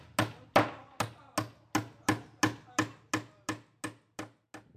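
Claw hammer driving nails into a wooden plank on a wooden boat's hull: a steady run of sharp hammer strikes, about three a second, growing fainter near the end.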